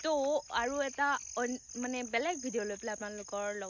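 A woman talking over a steady, high-pitched chorus of crickets.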